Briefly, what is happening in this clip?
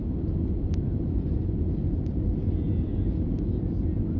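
Jet airliner engines and cabin noise heard from inside the cabin during the takeoff roll and climb-out: a loud, steady roar that eases slightly as the plane climbs.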